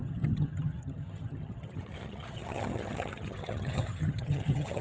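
Shallow seawater sloshing and trickling over reef rocks, growing louder from about two seconds in, with gusts of wind buffeting the microphone.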